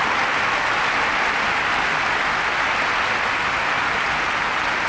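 Large audience applauding steadily, slowly dying down.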